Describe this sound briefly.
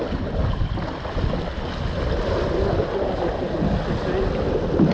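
Steady wind noise on an action camera's microphone, with water rushing and splashing past the hull of an F16 Viper sailing catamaran under way.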